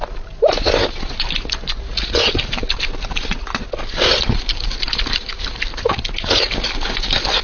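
Close-miked eating sounds: wet mouth noises from sucking meat, with one loud short mouth sound about half a second in. Then many short wet clicks and tearing sounds as a boiled sheep's head is pulled apart with plastic-gloved hands.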